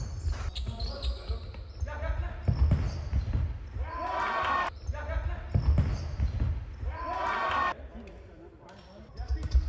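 Futsal game sounds in a sports hall: the ball being kicked and bouncing on the hard floor, with players shouting. Two long shouts, about four and seven seconds in, are the loudest sounds.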